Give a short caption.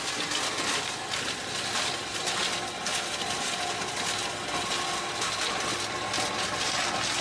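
Kubota M135X tractor's four-cylinder turbo diesel engine running steadily under load while a TMC Cancela stone crusher's rotor smashes stones and crop residue, with a dense, continuous rattle of rock impacts.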